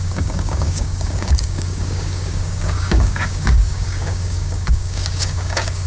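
A few faint short knocks and rustles from a person shifting in her seat and handling things, over a low steady hum.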